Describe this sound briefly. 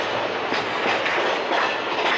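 Karnataka Sampark Kranti Express coach running at speed: the wheels clatter over rail joints and points in repeated clusters of sharp clicks over a steady rushing noise.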